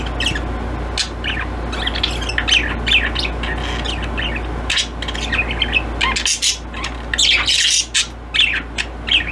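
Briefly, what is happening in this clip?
Budgerigars chirping and chattering in a steady stream of short, quick chirps.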